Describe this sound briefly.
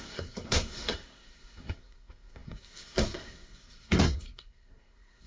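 A run of knocks and thuds, several of them sharp.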